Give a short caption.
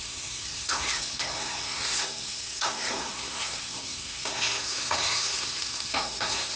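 Thin-sliced ribeye sizzling on a hot flat-top griddle steel, with a metal spatula scraping and tapping the surface as it turns the meat.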